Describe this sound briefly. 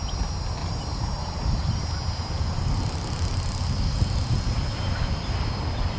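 Palomino horse trotting on a sand arena, its hoofbeats soft and muffled, under a steady high-pitched drone of insects and a low rumble of wind on the microphone.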